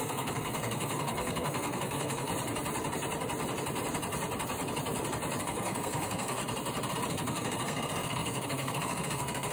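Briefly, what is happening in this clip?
Southern 193 locomotive running steadily as it works out of the yard, a rapid, even pulsing with little change.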